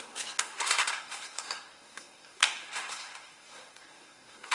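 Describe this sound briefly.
Clicks and clatter of hand tools and small parts being handled on a workbench and in steel trays, in several short bursts.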